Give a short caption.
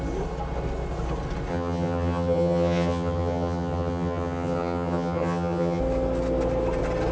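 Diesel engine of a compact tracked Caterpillar machine running steadily under working load, with a whine that bends up and down in pitch now and then.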